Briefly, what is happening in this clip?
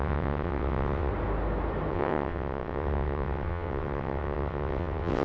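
Heavy crawler excavator running, its diesel engine a steady drone.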